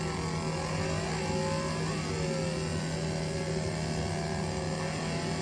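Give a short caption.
Laser engraver marking a metal plate: a steady high hiss with warbling, gliding whines as the beam sweeps across the design, over a constant machine hum.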